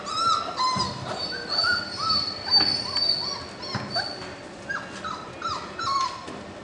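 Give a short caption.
A litter of four-week-old puppies whimpering and yipping in short, high-pitched cries.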